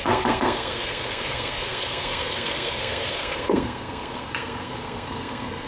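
Shredded cabbage sizzling in a pan, with two knocks of a wooden spatula against the pan early on. About three and a half seconds in, a glass lid is set on the pan with a dull clunk, and the sizzle goes on a little quieter under it.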